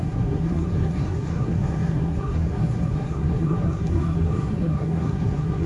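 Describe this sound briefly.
Airbus A319 cabin noise with the jet engines running as the airliner taxis: a steady low drone and rumble with a couple of thin, steady whining tones above it.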